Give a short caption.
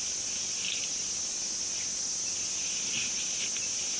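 Steady high-pitched chorus of insects, with short faint chirps scattered through it and a few soft clicks.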